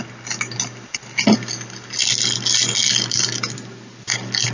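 A plastic bag of small wrapped hotel soaps being picked up and handled: crinkling plastic and light clicks and knocks, heaviest in the middle, as the bars shift inside.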